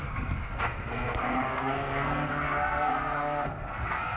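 A classic racing car's engine running at high revs as it is driven hard around the arena, the note holding steady and then dropping away shortly before the end. Two sharp cracks come in the first second and a half.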